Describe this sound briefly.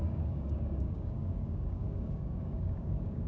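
Low, steady rumble of a car driving in city traffic, swelling slightly a couple of times.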